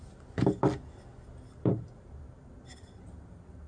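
A few light knocks and clicks: two close together just under a second in, then a sharper single knock a little under two seconds in, with faint ticks after.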